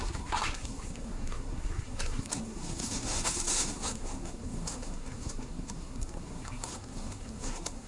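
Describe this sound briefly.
Lake water lapping and splashing irregularly at the shore, over a steady low hum.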